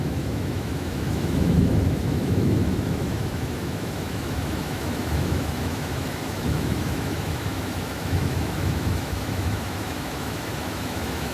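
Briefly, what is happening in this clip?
Heavy rain pouring steadily, with thunder rumbling low several times.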